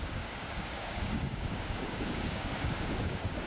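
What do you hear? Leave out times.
Spring-fed stream rushing and splashing over rock ledges in small rapids, a steady wash of white water. Wind buffets the microphone in uneven low gusts.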